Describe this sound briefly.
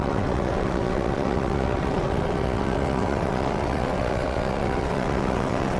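Tuned 190 cc motorcycle engines running at full throttle at high speed, with wind rush.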